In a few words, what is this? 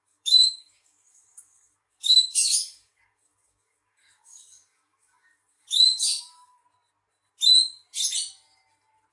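leafbird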